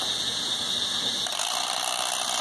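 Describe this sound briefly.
Electric fillet knife running, its serrated twin blades buzzing steadily as they saw through a catfish's belly.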